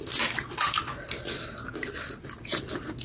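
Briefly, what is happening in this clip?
Crisp fried puri (fuchka) shells cracking and crunching now and then as they are poked open and bitten, with chewing between.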